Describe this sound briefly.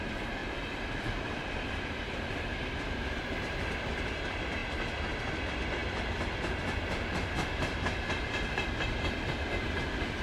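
Freight wagons of a long mixed freight train (covered hoppers, gondolas, tank cars) rolling past at speed, a steady rumble with runs of quick clickety-clack as the wheel sets cross rail joints, and a thin steady high tone over it.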